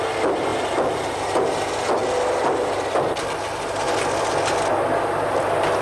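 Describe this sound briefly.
Workshop din from locomotive boiler repair on an old film soundtrack: a continuous clatter of metalworking tools and machinery with scattered sharper knocks, over a steady low mains hum.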